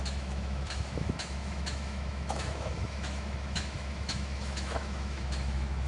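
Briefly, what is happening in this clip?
Kobelco SK50 mini excavator's diesel engine running with a steady low drone, with frequent sharp clanks and knocks of the machine at work.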